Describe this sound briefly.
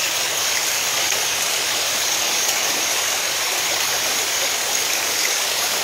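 Small shallow creek running over a stony bed and around fallen logs: a steady, even sound of flowing water.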